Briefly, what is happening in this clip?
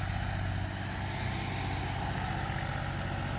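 Diesel farm tractor engines running steadily as they pull loaded sand trailers through soft sand, a continuous low drone.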